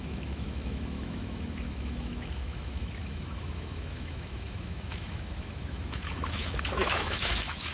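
Water splashing hard several times at the edge of a swampy pond, starting about six seconds in and lasting about two seconds, over a steady low hum.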